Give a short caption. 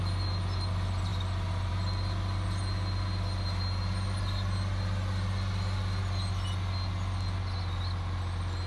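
Komatsu D53A crawler bulldozer's diesel engine running steadily under load as it pushes earth with its blade.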